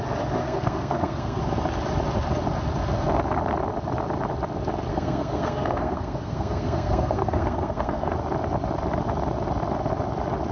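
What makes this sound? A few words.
vehicle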